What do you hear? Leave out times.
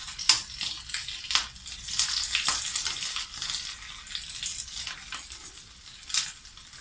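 Chicken pieces frying in coconut oil in a kadai: a steady sizzling hiss with frequent sharp crackles and pops.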